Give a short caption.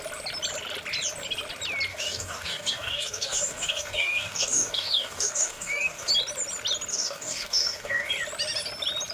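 Many small wild birds chirping and calling in quick, overlapping bursts over running water, with a steady low tone underneath. It is a bird-lure and water-sound recording played to calm caged songbirds.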